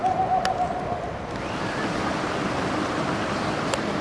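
Steady rushing of running water, growing slightly fuller about one and a half seconds in. A faint wavering tone is heard in the first second or so, along with a few light clicks.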